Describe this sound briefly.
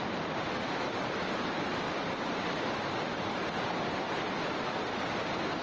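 Rushing mountain water, a steady, even rush with no breaks.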